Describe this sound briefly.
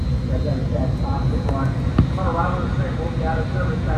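Caltrain passenger car running on the rails, heard from inside the carriage as a steady low rumble.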